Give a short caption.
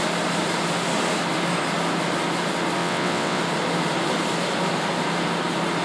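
Paint spray booth's ventilation running: a steady rushing air noise with a low hum.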